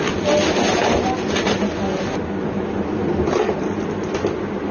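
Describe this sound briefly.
Bubble wrap and thin plastic film crinkling and crackling as they are pulled off a metal pencil tin, in irregular bursts.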